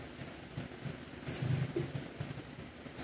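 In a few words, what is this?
bird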